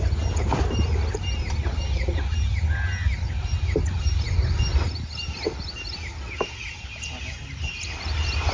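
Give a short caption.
Birds chirping over a steady low rumble of wind in open farmland, with a few sharp knocks and rustles from the flat plastic irrigation pipe being handled.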